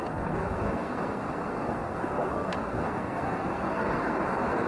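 Steady wind and water noise around a small open skiff drifting in choppy water, with a light tick about two and a half seconds in.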